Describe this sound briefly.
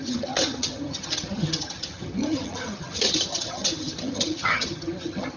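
A golden retriever and a small black-and-tan dog play-wrestling, with continuous low, wavering growls and grumbles and a few sharp clicks.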